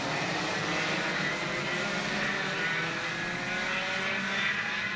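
Several racing go-kart engines running at high revs, their pitches sliding up and down across one another as the karts accelerate and pass.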